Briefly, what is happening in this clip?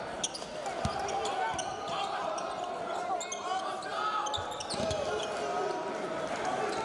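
Live basketball game sound in a gym: a steady mix of crowd and player voices echoing in the hall, with a ball bouncing on the hardwood court a few times.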